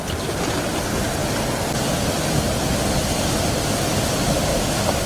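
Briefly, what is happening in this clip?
Fast river water rushing over rocks, with four-wheel-drive vehicles driving through it.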